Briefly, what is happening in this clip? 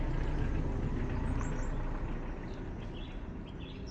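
A motor vehicle passing along the street.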